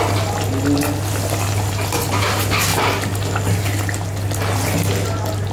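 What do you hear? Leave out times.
A ladle stirring and scraping thick mutton curry in a steel kadai, with short clatters against the pan over a steady low hum. A dog barks now and then in the background.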